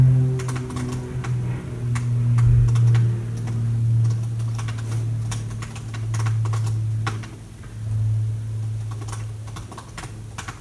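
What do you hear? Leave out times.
Puppy gnawing and licking at a plush chew toy: irregular small clicks and smacks.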